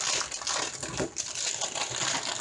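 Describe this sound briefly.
Plastic packaging crinkling and rustling as it is handled: the clear protective film on a diamond-painting canvas and bags of drill packets. The crackling comes in irregular runs throughout.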